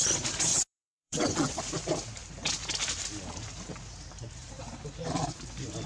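Baby macaque screeching in a loud, shrill burst at the start, then the sound cuts out for about half a second, followed by more squeals and short calls.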